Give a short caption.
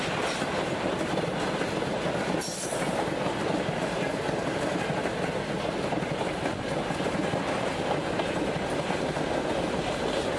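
Long broad-gauge freight train of loaded tank containers, tank wagons and open wagons rolling past close by: a steady rumble with wheels clattering on the rails.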